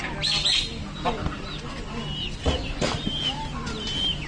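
Domestic chickens clucking and calling, with repeated short high chirps that fall in pitch. A few soft knocks are heard about one and a half seconds in and near three seconds in.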